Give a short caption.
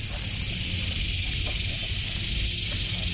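A steady high hiss of outdoor background noise, with a low rumble underneath.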